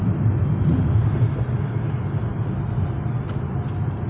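Inside the cabin of a Hyundai Grand i10 Nios moving at about 47 km/h: a steady low rumble of engine and road noise. The petrol engine is freshly rebuilt, with new spark plugs, and is being driven gently at low speed to run it in.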